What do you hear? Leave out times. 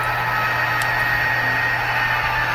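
HO scale sound-equipped diesel locomotive running, its sound decoder playing a diesel engine sound through a small onboard speaker, over the rumble of model freight cars rolling on the track.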